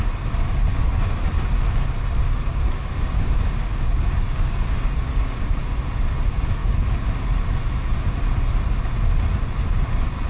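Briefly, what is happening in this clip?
Steady wind rush buffeting a chest-mounted action camera's microphone at highway speed, over the steady drone of a Kawasaki W800's air-cooled parallel-twin engine.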